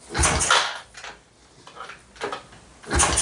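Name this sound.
motorcycle kick-start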